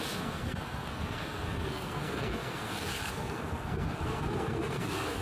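Wind buffeting the microphone over the wash of sea surf breaking on rocks below.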